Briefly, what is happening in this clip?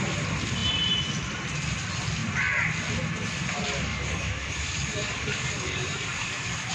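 Water from a garden hose spraying and splashing steadily onto a bull's hide and the wet concrete floor.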